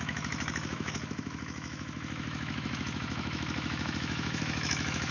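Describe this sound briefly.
Kubota RT120 single-cylinder diesel engine on a two-wheel walking tractor running steadily under load as it ploughs a muddy rice field, with a few clanks from the cage wheels and implement.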